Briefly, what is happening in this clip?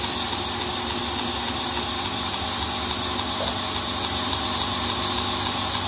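Belt grinder running steadily on its small-wheel attachment while a Mokuti (layered titanium) pocket clip is ground against the belt, a constant motor hum with a steady high whine.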